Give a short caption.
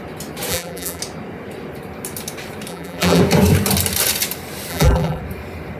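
Kitchenware being handled and set down.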